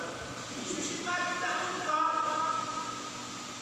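A man's voice lecturing into a microphone over a loudspeaker, with some drawn-out held tones and a steady low hum underneath.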